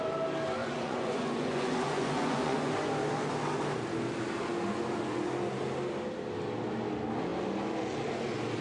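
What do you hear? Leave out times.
Several IMCA Sportmod dirt-track race cars' V8 engines running at speed around the oval, their overlapping engine notes rising and falling as the cars pass and lift through the turns.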